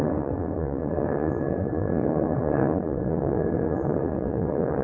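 Jet airliner climbing out overhead after take-off: steady, loud jet engine noise with a faint thin tone running through it.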